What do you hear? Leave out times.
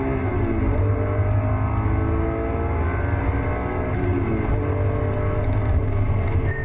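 Porsche 911 GT3 RS flat-six engine heard from inside the cabin at speed on a race track. Its pitch keeps rising and falling as the car accelerates and changes gear. A steady low rumble of road and wind noise runs underneath.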